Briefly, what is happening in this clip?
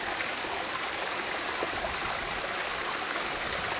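Shallow stony brook rushing and splashing over rocks and small rapids, a steady water noise.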